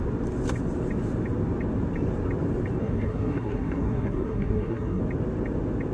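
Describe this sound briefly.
Steady road and engine noise inside the cabin of a Toyota Land Cruiser cruising on a city road.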